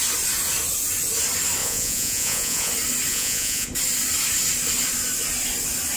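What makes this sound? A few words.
spray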